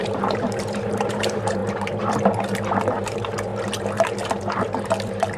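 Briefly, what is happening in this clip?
Thick homebrew beer-kit wort, malt extract dissolving in hot water, being stirred by hand in a plastic bucket: continuous sloshing and splashing of liquid, with a steady low hum underneath.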